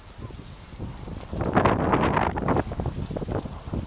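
Wind noise on the microphone while cycling, with bicycle tyres rolling and crunching on a gravel path. The noise swells into a louder rush from about one and a half seconds in to about three seconds in.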